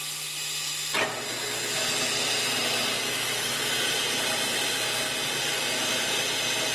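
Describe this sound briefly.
Atlas 10-450 tool post grinder switched on, its motor spinning up with a rising whine.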